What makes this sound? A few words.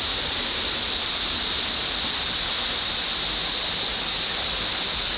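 water slide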